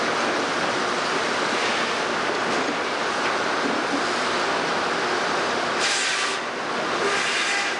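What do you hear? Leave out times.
Sawmill machinery running, a loud steady mechanical din.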